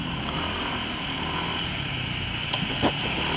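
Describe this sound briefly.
Motorcycle engine running at low speed, heard from a camera mounted on the bike, with a low steady rumble.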